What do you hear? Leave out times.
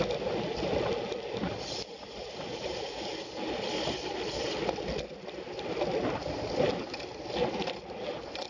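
Wind rushing over a camera microphone carried by a cyclocross bike or its rider at race speed, with tyre rumble and frequent knocks and rattles of the bike jolting over rough ground.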